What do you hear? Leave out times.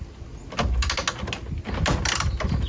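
Sharp metallic clicks and knocks with low handling rumble as a hand driver and wires are worked against the breakers and terminals of a metal electrical panel.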